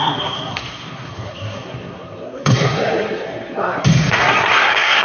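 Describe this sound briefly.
Sepak takraw play in a reverberant sports hall: a series of sharp thuds as the ball is kicked and hits the floor, at irregular intervals.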